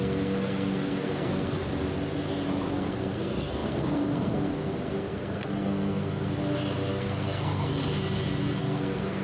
Sulphur Beach Reserve (Low Tide)
Walk along Sulphur Beach reserve at low tide
Auckland, New Zealand, 27 September